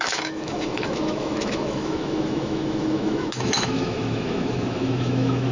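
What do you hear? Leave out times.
Steel workshop parts being handled: scattered metal clinks and knocks over a steady low hum.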